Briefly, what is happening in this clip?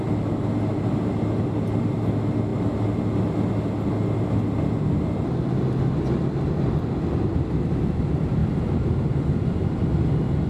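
Cabin noise inside a Boeing 747 rolling on the ground: a steady engine rumble with a faint high whine.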